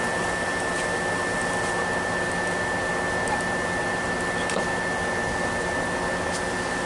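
Steady background hum with a thin high whine over a low hiss, and a single sharp click about four and a half seconds in.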